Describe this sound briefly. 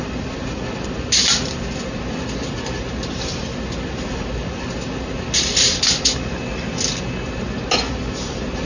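Metal serving tongs clinking against stainless-steel steam-table pans a few times.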